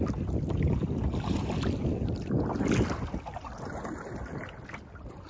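Wind gusting over the microphone in a low, buffeting rumble, easing off in the last couple of seconds, with water lapping around a kayak on the river.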